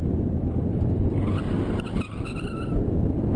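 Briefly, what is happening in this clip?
Daihatsu Charade G102 driven hard on a course, its engine revving up and dropping back several times under a heavy rush of wind and road noise.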